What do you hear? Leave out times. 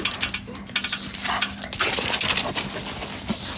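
Dogs romping and wrestling on grass, with scattered short scuffling noises from their play over a steady, high-pitched insect drone of crickets. A steady low hum runs underneath.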